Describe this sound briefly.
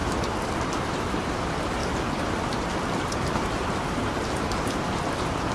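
Steady rain falling: an even hiss with scattered light, sharp drop ticks.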